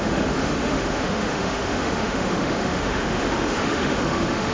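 Steady, even rushing noise of moving air, heard from inside a car parked in a Eurotunnel shuttle carriage.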